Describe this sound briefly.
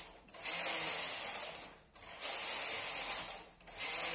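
Brother KH930 knitting machine's lace carriage pushed back and forth along the needle bed, a rushing mechanical clatter on each pass.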